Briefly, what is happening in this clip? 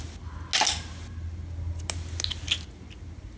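Plastic casing of a gel-filled, flower-shaped stress toy being prised apart by hand.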